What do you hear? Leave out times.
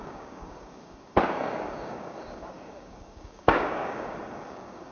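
Four gunshots during a wild boar hunt.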